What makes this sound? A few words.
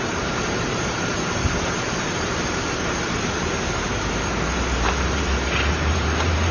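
vehicle engine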